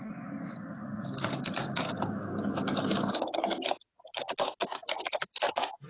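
Computer keyboard typing: a quick, irregular run of clicks over a steady low hum, which cuts off about three and a half seconds in while the clicks go on.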